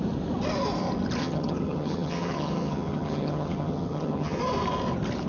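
Steady low rumble of a small boat on the river, with water noise that swells briefly twice.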